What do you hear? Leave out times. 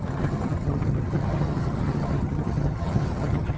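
Motorcycle on the move, its engine and road rumble mostly covered by steady wind buffeting on the microphone.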